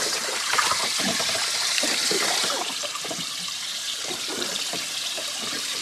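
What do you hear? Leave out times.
Water trickling and splashing in a boat's open livewell, with a few light knocks.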